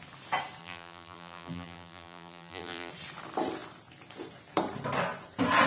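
Teriyaki sauce and meat broth bubbling at the boil in a wok, with irregular pops and crackles. A sharp clack at the start and a louder knock near the end.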